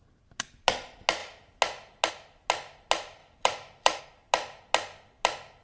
bonifazius, bürknerstr. - metronom
17.12.2008 20:20, altes ungenaues metronom / old imprecise metronome
17 December 2008, 20:20